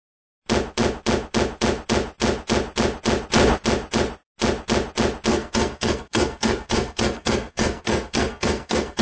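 Rapid, evenly spaced knocks, about three a second, each ringing briefly, with a short break about four seconds in.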